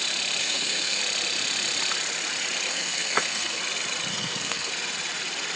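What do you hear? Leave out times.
Steady outdoor background hiss and hum.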